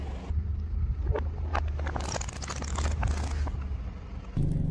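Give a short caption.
Plastic cracking and snapping under a car tyre.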